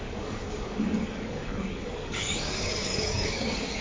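The small single electric motor of a cheap infrared hand-sensing toy helicopter spinning up suddenly about two seconds in: a high-pitched whine that rises and then holds as the helicopter lifts off by itself, set off by its infrared sensor sensing the hand below it.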